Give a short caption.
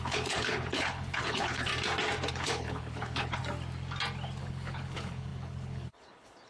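Mini excavator's diesel engine running steadily while its steel bucket scrapes over stony soil, with many sharp clinks and clicks of stones against the metal.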